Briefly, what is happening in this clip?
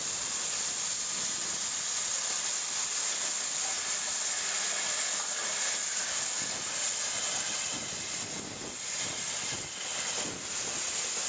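Steam locomotives hissing loudly and steadily as steam blows off.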